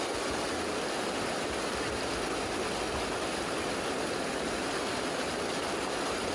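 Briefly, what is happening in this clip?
Waterfall cascading over rocky cliffs: a steady, even rush of falling water.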